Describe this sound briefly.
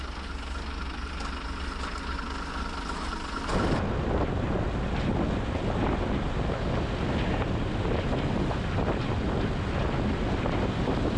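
Steady diesel hum with several held tones.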